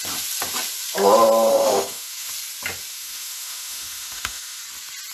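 Pork frying in a skillet, sizzling steadily, with a few light utensil clicks.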